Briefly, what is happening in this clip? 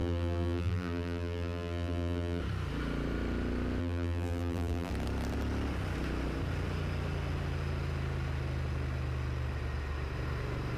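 Royal Enfield Interceptor 650 parallel-twin engine with an AEW aftermarket exhaust, under way on the road.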